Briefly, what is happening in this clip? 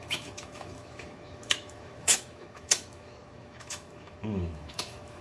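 Mouth sounds of eating a fried chicken leg: wet lip smacks and clicks at irregular times as the meat is sucked off the bone.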